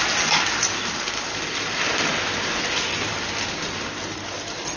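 Semolina and ghee sizzling in a hot nonstick pan as wet banana paste is poured onto it; the hiss is strongest at first and dies down over the next few seconds, with a few light taps.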